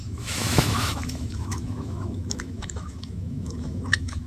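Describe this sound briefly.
Shih Tzu gnawing on a bully stick: irregular crunching and clicking of teeth on the chew.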